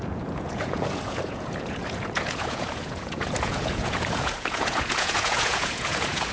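Water splashing as a hooked bonefish thrashes at the surface right beside a skiff: a crackle of small splashes that grows loudest between about four and six seconds in.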